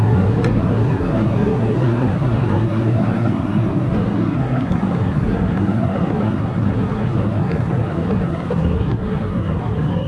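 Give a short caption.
Heavy wind rush on an outside-mounted camera's microphone along with road noise from a vehicle at speed.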